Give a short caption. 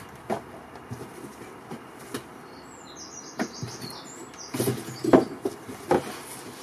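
Cardboard box and packing material handled and rustled while a spoked hub-motor wheel is unpacked, with scattered knocks and thumps throughout.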